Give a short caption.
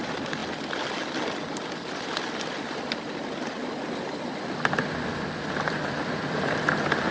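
Heavy monsoon rain pouring steadily, a continuous hiss of rain on foliage and ground.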